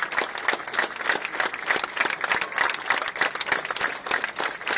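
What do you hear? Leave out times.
Crowd applauding, many hands clapping in a dense, steady patter.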